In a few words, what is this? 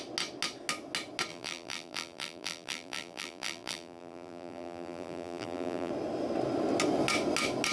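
hammer on anvil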